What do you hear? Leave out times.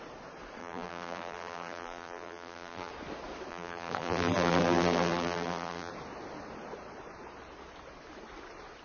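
Seaside wind and water noise.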